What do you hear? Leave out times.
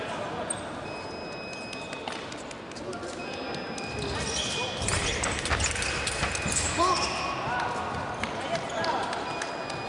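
A fencing bout in a large hall: footsteps and stamps thump on the wooden floor, and sharp clicks of blades meet through the exchanges. Voices and shouts come in several short bursts, echoing in the hall.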